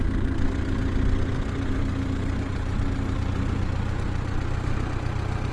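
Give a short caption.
1942 Silver King Model 41 tractor engine running as the tractor is driven, growing fainter as it pulls away.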